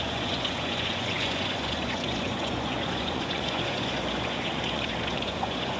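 Sea water lapping and trickling against a kayak's hull: a steady, even rippling with many tiny splashes.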